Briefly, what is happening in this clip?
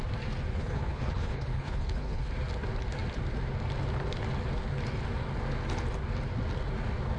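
Wind buffeting a GoPro's microphone while riding a bicycle, a steady low rumble, with a few brief clicks from the bike.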